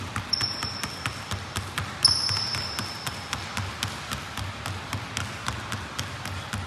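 Two basketballs pounded on a hardwood gym floor in a two-ball dribbling drill, a steady run of hard bounces about four a second. Twice near the start a high thin tone sounds for about a second over the bounces.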